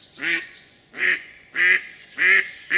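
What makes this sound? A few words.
duck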